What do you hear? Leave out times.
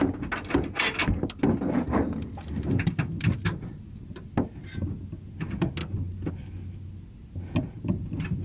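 Hand tools clicking and clinking against metal as a torque wrench and a cut-down adjustable wrench are worked on a pickup's rear shock absorber upper mounting nut.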